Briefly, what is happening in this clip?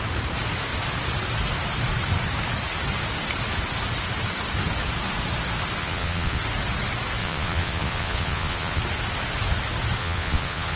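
Heavy rain pouring steadily onto open water, with a low rumble of thunder underneath.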